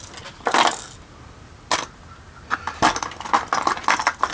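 Hard fishing lures and their metal treble hooks clinking and clattering against each other as a hand rummages through a plastic tackle box. There is a short clatter just under a second in, a single click at about two seconds, then a quick run of clinks near the end.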